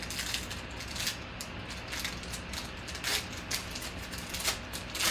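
Foil wrapper of a football trading-card pack crinkling and rustling as it is torn open and handled by hand, with a few sharper crinkles here and there.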